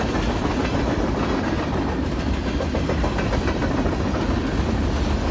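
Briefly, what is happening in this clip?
Freight train's covered hoppers and boxcars rolling past at steady speed: a loud, even rumble with a continuous clatter of steel wheels on the rails.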